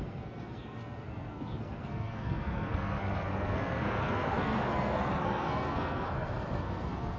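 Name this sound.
vehicle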